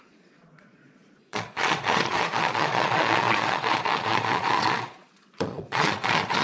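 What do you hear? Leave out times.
Handheld immersion blender puréeing a liquid sauce in a shallow wok.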